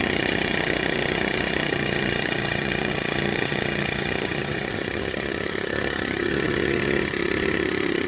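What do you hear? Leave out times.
Ryobi S430 30cc four-stroke overhead-cam string trimmer engine running steadily.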